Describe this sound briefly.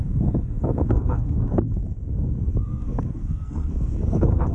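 Strong gusty wind buffeting the microphone, with short high beeps at irregular intervals, each a slightly different pitch, typical of a hang glider's variometer responding to the gusts.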